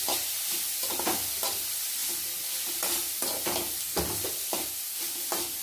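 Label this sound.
stirring pan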